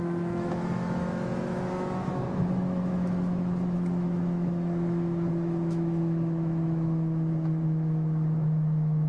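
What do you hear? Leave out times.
2001 Honda Prelude's H23A four-cylinder engine and OBX twin-loop exhaust, heard from inside the cabin as the car pulls onto the highway.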